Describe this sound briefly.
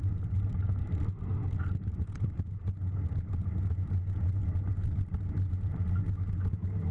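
Steady loud rumble of a mountain bike being ridden on wet, muddy trail, heard from a camera mounted on the bike or rider: tyre and trail noise mixed with wind on the microphone, with scattered small clicks and clatters.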